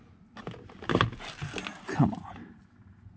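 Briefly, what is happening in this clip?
Plastic door-sill trim plate of a car interior being pried up and lifted out by hand: irregular clusters of clicks, snaps and rattles as its clips let go and the panel is worked free.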